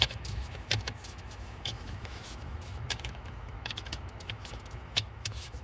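Hands working at a car's under-dash fuse box, pressing the plastic cover back into place: scattered light plastic clicks and rubbing, a handful of separate clicks spread through.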